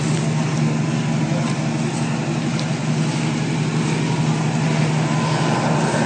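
Chevrolet Impala SS's 5.7-litre LT1 V8 idling steadily.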